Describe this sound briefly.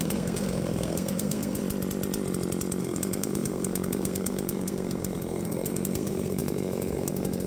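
Brand-new Neo-Tec NS872i, a 72cc two-stroke chainsaw, idling steadily on its first run.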